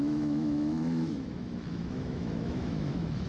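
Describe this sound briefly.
Motocross dirt bike engine heard from on board at race pace, its revs rising and falling again and again as the bike accelerates and backs off around the track.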